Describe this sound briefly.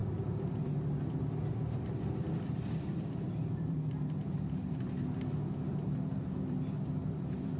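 City bus engine and road noise heard from inside the passenger cabin as the bus drives along, the engine note shifting up and down a little as it accelerates and eases off.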